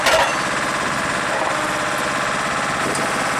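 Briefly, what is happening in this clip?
Steady machinery drone with a whine over it.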